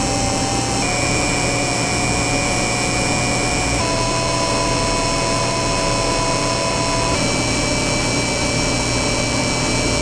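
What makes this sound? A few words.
water pump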